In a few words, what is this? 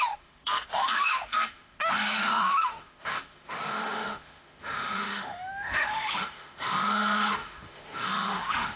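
goose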